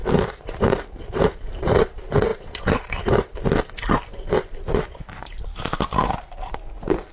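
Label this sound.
chewing ice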